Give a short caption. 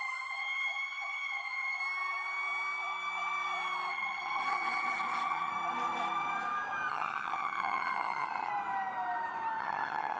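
Several fire truck sirens sound at once, wailing and warbling over each other.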